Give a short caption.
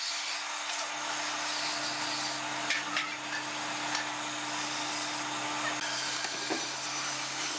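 Wooden panels being handled and shifted on a workbench, with scattered light knocks and rubbing.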